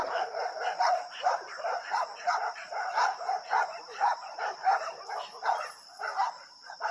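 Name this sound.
dog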